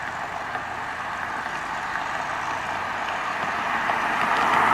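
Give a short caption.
American crow cawing.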